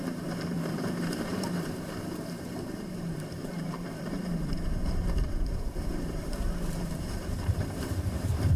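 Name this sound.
wind noise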